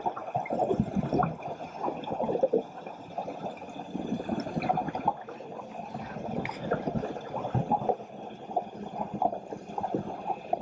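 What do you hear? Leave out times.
Underwater sound through a dive camera housing.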